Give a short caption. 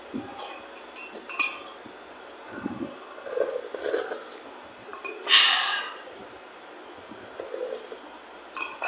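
A metal spoon clinking and scraping against a ceramic bowl of curry noodle soup, in short separate strikes, mixed with eating sounds.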